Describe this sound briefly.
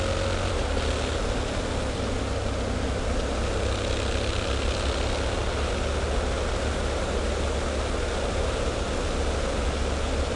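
Triumph Street Scrambler's 900 cc parallel-twin engine running through a Zard slip-on exhaust while the bike is ridden, with a steady deep exhaust note.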